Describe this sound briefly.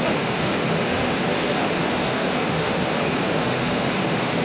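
1925 Gardner 4T5 four-cylinder oil engine running steadily at an even speed.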